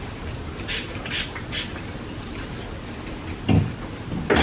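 Three short hisses from a spray bottle of Cantu Thermal Shield heat protectant, misted onto hair about half a second in. Near the end, a knock and then a louder clatter of things being handled.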